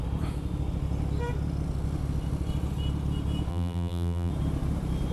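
Steady low rumble of wind and motorcycle engine on a rider's microphone in city traffic, with short vehicle horn toots from other traffic: one about one and a half seconds in and several quick ones near the end.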